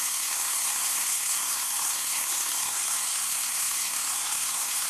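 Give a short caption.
Xiaomi Mi Portable Electric Air Compressor running, its small motor and pump buzzing steadily as it pumps air into a tyre through its screw-on hose. It starts abruptly.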